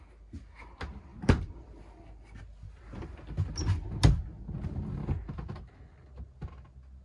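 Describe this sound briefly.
A series of sharp clicks and thunks from cabinet doors being opened and shut, among them the door of a Dometic RV refrigerator, with light rustling between.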